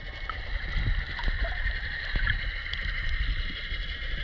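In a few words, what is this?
water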